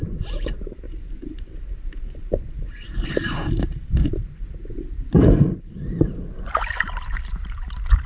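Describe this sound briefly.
Muffled underwater sound through an action camera's waterproof housing: irregular low rumbling from water movement, with scattered knocks and bumps as a speared fish is handled on the spear shaft and line.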